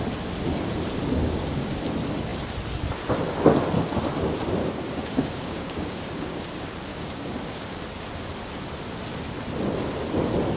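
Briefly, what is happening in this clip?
Heavy rain falling steadily with rolling thunder, a storm soundtrack laid over the rain footage.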